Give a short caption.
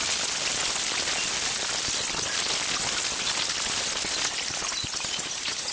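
Dense, bright crackling hiss, a steady wall of fine crackles from an acousmatic electroacoustic composition.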